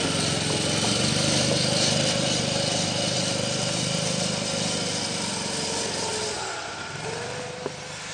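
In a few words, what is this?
snowmobile engine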